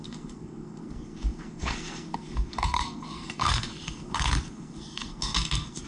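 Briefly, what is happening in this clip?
Knife filleting a whole lake trout on a plastic cutting board: short, irregular cutting and crackling sounds as the blade works along the fish's backbone.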